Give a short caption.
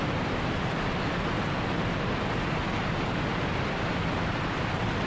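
Waterfall rushing, a loud, unbroken roar of falling water.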